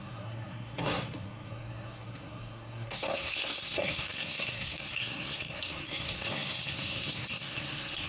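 Sliced onions frying in hot sesame oil in a steel pot. It is quiet at first with one soft knock, then a loud steady sizzle with fine crackling starts suddenly about three seconds in as the onions hit the oil.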